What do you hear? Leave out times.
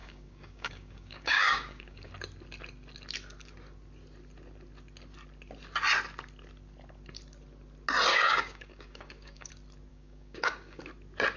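Close-miked eating of naan and curry: chewing and mouth smacks.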